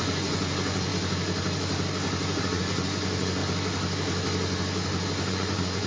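Highly modified 2.1-litre VW ABA 16-valve four-cylinder with a radical cam, fast-idling steadily at about 1400 rpm while still cold, its Holley EFI holding a raised warm-up idle.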